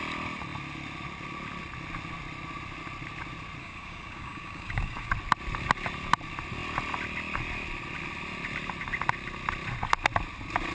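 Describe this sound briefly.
Yamaha YZ450F's single-cylinder four-stroke engine running as the dirt bike is ridden along a rutted dirt road. Frequent sharp knocks and rattles come through over the bumps.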